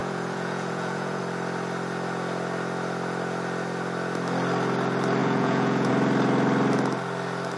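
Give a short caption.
Subwoofer rig driven with a 45 Hz test tone, heard as a steady buzzing drone of overtones, while the small AC gear motor it powers runs.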